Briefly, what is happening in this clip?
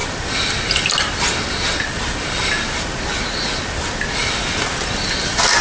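Wet blacksmith shears being handled over a bucket of baking-soda electrolyte.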